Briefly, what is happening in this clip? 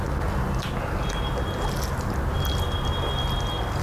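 Close-up eating sounds.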